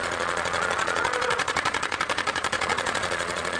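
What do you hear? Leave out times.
Vintage Weserhütte cable-operated face shovel at work.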